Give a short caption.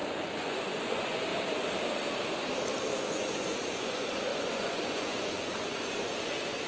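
Steady echoing roar of an indoor swimming pool hall, with many swimmers splashing through the water at once.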